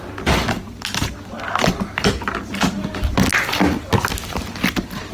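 Hands poking, pressing and folding a large batch of glossy white slime loosened with lotion, water and baby oil, making irregular clicks and pops, several a second.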